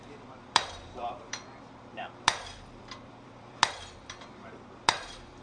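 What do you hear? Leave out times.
Sledgehammer blows on a handled forging tool held against a glowing-hot swage block on an anvil, driving a depression into the block.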